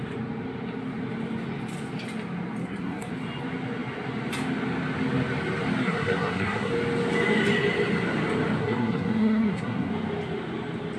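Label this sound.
engine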